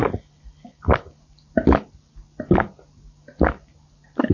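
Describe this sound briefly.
A person swallowing a drink in big gulps, close to the microphone.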